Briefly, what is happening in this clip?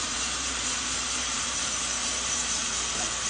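Sawmill saw running and cutting coconut wood: a steady machine noise with sawing.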